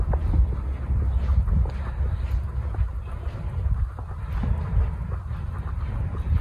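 Wind rumbling on a phone microphone outdoors, with faint, irregular footsteps on pavement as the person holding it walks.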